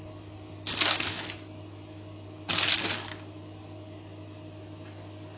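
Two short rustles, about a second and a half apart, as handfuls of shredded cheese are grabbed and scattered over a baking dish, over a low steady hum.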